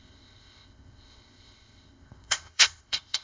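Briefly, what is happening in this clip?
A long-haired cat sniffing at a grass blade held to its face.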